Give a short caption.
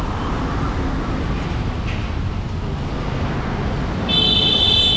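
Steady road, tyre and wind noise from a car driving through city traffic.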